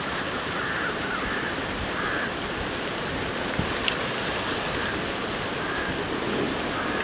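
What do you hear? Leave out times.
Potato-and-semolina fingers deep-frying in a large pot of hot oil: steady sizzling, with a couple of small sharp clicks.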